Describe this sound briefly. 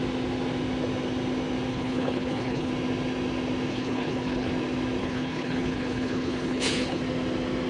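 Steady mechanical and electrical hum from a rail passenger car's electrical cabinet and ventilation: a constant pitched drone over an even rush of air.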